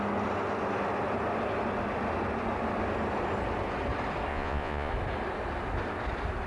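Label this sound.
diesel locomotive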